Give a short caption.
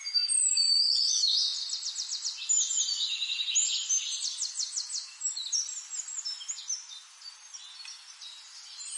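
Small songbirds chirping and trilling in bursts, with quieter stretches in between.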